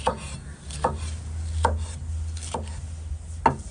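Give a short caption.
Chef's knife chopping bell peppers on a wooden cutting board.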